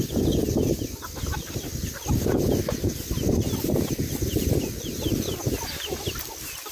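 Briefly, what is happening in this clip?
Chickens clucking over a dense low rustle with many short knocks.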